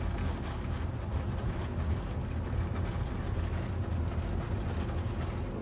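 Engine and road noise inside the cab of a moving vehicle: a loud, steady low rumble.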